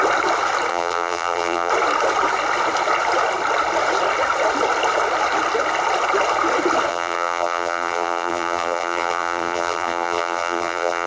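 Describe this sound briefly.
Shallow river water running over stones: a steady, even rush of flowing water.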